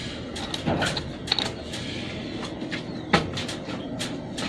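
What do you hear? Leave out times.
Small wooden clicks and taps of popsicle sticks being handled.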